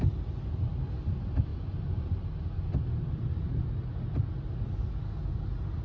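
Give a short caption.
Steady low rumble of a Hyundai car's engine and tyres, heard from inside the cabin while it drives on a wet highway.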